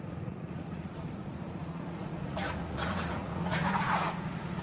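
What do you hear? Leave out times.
Wet cement being pressed and smoothed by hand around a round wire-framed form.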